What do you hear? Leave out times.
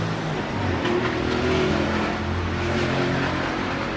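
Street traffic.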